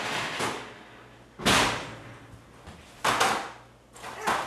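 Kitchen clatter: four sudden bangs and knocks, the loudest about one and a half seconds in, as things are handled at the counter.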